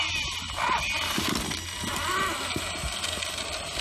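Electric Traxxas Summit RC truck crawling slowly up rocks: scattered knocks and clicks of its tyres and chassis against the stone.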